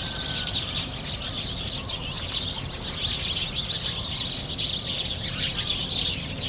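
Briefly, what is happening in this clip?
Many small birds chirping and twittering without pause.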